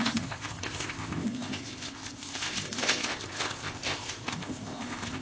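Paper ballots and envelopes rustling and crinkling in quick, irregular bursts as they are opened and sorted by hand during a ballot count, with a faint murmur of voices.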